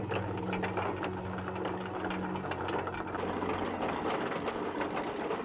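Anchor windlass running with the anchor chain clattering through it, a fast, uneven stream of metal clanks.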